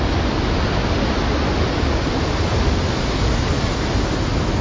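Fast-flowing mountain stream rushing steadily: a dense, even wash of water noise with a strong low rumble.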